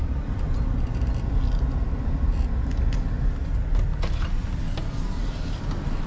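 A car driving, heard from inside: a steady low rumble of engine and road noise.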